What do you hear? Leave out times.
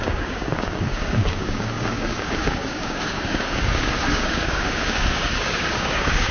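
Muddy runoff water rushing steadily along a swale and spilling over a small concrete-block weir, with wind noise on the microphone.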